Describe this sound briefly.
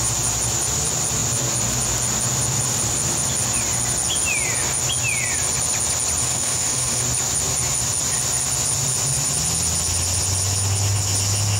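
Steady high-pitched chorus of insects with a fast, even pulse.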